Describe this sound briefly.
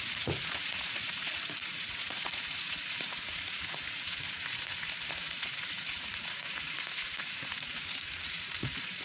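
Hot sizzling plate of fried chicken wings and rice, with butter melting on the metal, giving a faint, steady sizzle with scattered small pops and crackles.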